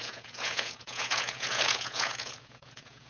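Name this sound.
plastic bag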